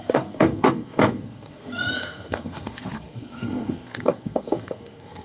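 Cardboard phone box being handled: a quick run of sharp knocks and taps, then a short high-pitched squeak about one and a half seconds in, and a few more scattered knocks later.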